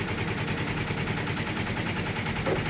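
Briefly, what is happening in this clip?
An engine running steadily nearby, a fast even clattering beat with no change in speed.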